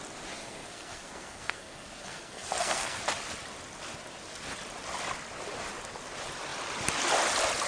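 Small waves lapping on a sandy, pebbly beach in calm sea. The wash swells about two and a half seconds in and again near the end, with a few faint clicks in between.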